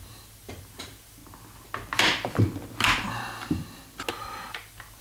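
Plastic knocks and clicks as an activated carbon filter cartridge is handled and clipped back onto a reverse osmosis unit's plastic holder. Scattered light taps, with two louder sharp clicks about two and three seconds in.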